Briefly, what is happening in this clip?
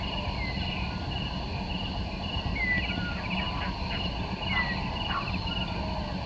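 Rural field ambience: insects trilling steadily in a pulsing rhythm.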